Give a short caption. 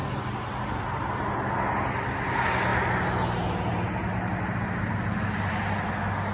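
Road traffic from a nearby road: vehicles passing, the noise swelling and fading several times over a steady low hum.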